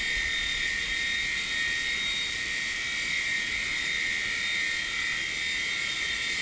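WLtoys V911 micro RC helicopter's small electric motors and rotors whining steadily in a hover, a high-pitched buzz that carries on as the helicopter sinks low toward the end.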